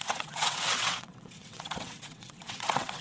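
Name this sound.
crumbling concrete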